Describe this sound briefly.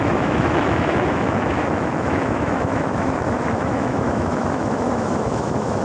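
Motorcycle riding along a road.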